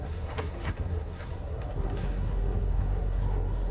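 Diesel engine of a Fiat Ducato-based Bailey Adamo motorhome running as it drives slowly, heard from inside the cab. About halfway through it grows louder, with a steady drone.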